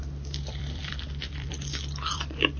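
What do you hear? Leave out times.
Biting and chewing a croffle (croissant waffle) with a chocolate-crunch topping: crisp crackling crunches of the pastry and topping, coming in dense clusters with short pauses. A steady low hum runs underneath.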